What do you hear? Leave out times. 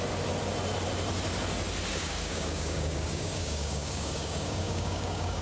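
Railhead treatment train passing close by: a steady hiss of water jets spraying the rails over the low running of its diesel locomotive.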